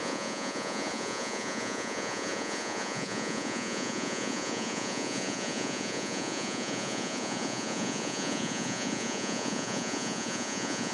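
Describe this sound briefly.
Ninja Professional 1000-watt countertop blender running on medium speed, motor and blades whirring steadily through a thick smoothie.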